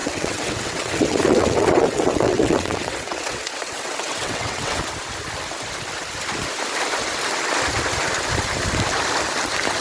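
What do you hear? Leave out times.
Hail falling steadily on parked cars and the street: a dense hiss made up of many small clicks of hailstones striking.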